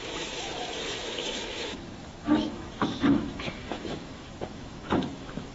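Dried herbs crumbled between the palms over a cooking pot, a dry rustle that stops abruptly a little over one and a half seconds in. A few short, scattered knocks follow.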